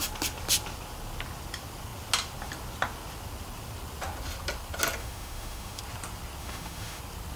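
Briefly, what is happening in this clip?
Scattered sharp clicks and light taps of hand tools and small bolt parts being handled while servicing a mountain bike's rear suspension pivot bolts.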